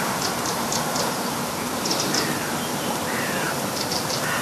Donzenac, Corrèze, France - brame de chevreuil
Un jeune chevreuil, par son brame matinal, cherche à attirer dans le pré 4 chèvres qui hésitent à quitter le couvert.